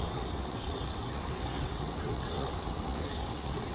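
Steady background hum with a constant high-pitched whine that dips in pitch briefly about once a second.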